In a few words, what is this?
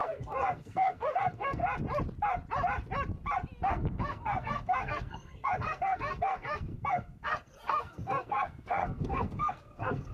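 dog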